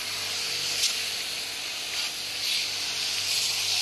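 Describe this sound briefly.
Jet of water from a pressure-washer pump hissing steadily against a split AC outdoor unit's condenser coil, washing dirt out of the choked fins. A steady low hum runs underneath.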